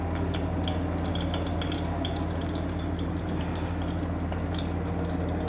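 Beaten eggs frying in hot oil in a non-stick wok: a steady sizzle with scattered light crackles as the egg layer sets.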